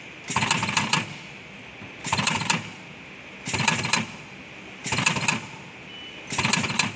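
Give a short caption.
Automatic battery spot welder's twin-electrode head welding a metal strip onto cylindrical cells.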